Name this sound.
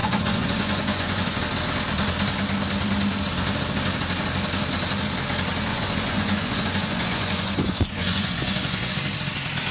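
chainsaw engine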